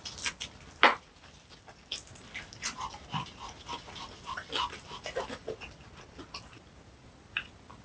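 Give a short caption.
Close-miked wet chewing and lip-smacking of a mouthful of kimchi bibimbap, with quick breaths through the mouth and soft utensil clicks.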